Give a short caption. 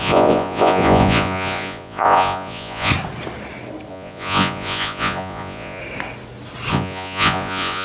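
Chinese cleaver cutting raw skin-on pork belly into chunks on a thick wooden chopping block: rasping slicing strokes through the meat and irregular knocks of the blade on the wood.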